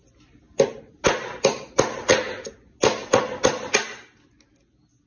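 Sharp knocks of steel pliers striking a Mi Dual Driver earbud's housing against a tabletop to break it open for a teardown. There are nine blows in two quick runs, about three a second.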